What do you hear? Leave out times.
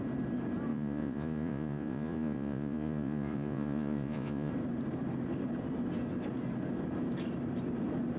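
Steady cabin noise inside an Airbus A380-842 during its descent: engine and airflow noise heard from a window seat, with a faint steady high tone above it.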